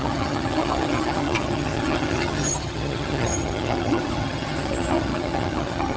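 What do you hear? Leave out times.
Heavy diesel earthmoving machinery running steadily under load, a deep engine rumble with scattered metallic clanks.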